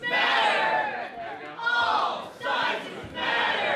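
A group of voices chanting a protest slogan, loud shouts repeating about once a second.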